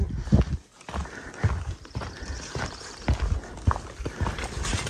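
A hiker's footsteps on the trail: an irregular run of soft knocks, about two a second.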